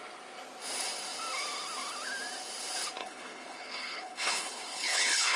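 Two long breaths blown by mouth into an engine vacuum hose, pushing cigar smoke through to find a vacuum leak at the intake manifold gaskets. Each blow is a hiss with a faint wavering whistle: the first starts about half a second in and lasts about two seconds, the second comes near the end.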